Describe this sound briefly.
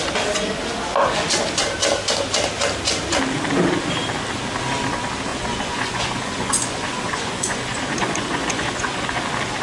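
Cleaver chopping turmeric leaves on a thick wooden chopping board.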